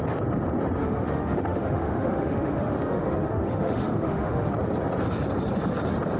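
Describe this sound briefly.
Passenger train in motion: a steady, loud running noise of the carriage.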